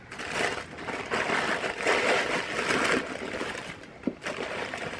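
Tissue paper rustling and crinkling as it is unwrapped by hand from around a shoe, louder in some stretches than others.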